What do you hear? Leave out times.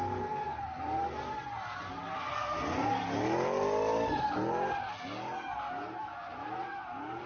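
A car's tyres squealing steadily while its engine revs up hard over and over, as in a burnout or donuts.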